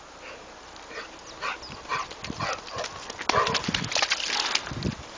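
A Weimaraner's paws galloping on a wet, muddy farm track, the quick footfalls getting louder as the dog runs up close.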